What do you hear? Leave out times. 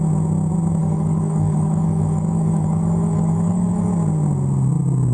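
DJI Phantom quadcopter's motors and propellers droning steadily, heard from the camera mounted on the drone itself.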